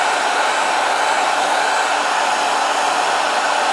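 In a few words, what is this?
hair dryer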